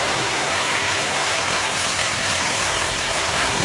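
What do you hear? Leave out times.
Hughes/MD 500 helicopter in flight close by.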